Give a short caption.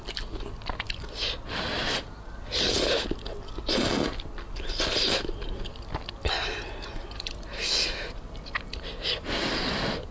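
A person slurping noodles out of spicy soup and chewing them, with repeated loud slurps and wet chewing in between.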